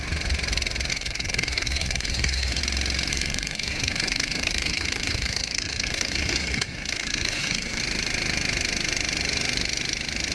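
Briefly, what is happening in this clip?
Go-kart engine running at racing speed, heard from on board the kart together with a steady rush of wind and track noise.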